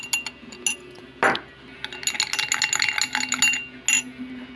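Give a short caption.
Metal teaspoon stirring in a glass tumbler: quick, dense clinking against the sides with a steady ringing tone, in several spells with short pauses between them.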